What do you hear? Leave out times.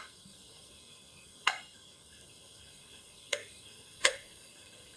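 Metal spoon clinking against a plate as food is worked and scooped up: about seven light, separate clinks.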